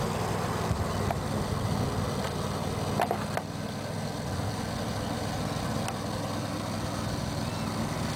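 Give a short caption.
Steady low rumble of a running engine, with a few faint clicks.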